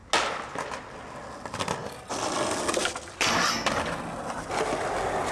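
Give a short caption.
Skateboard sounds across several clips: urethane wheels rolling on concrete, with sharp cracks of tail pops and landings, and trucks grinding on a ledge and a rail.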